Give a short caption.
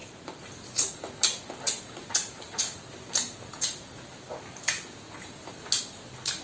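Hard-boiled egg being peeled by hand.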